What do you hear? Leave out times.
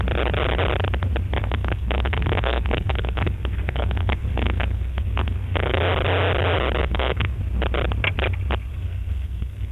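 Subaru boxer engine droning under load, heard from inside the car on a rallycross run over wet dirt, with a dense patter of stones and mud hitting the underbody and wheel wells and bursts of tyre-on-dirt hiss.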